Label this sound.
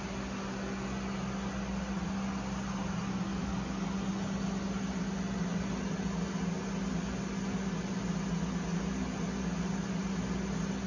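engine room machinery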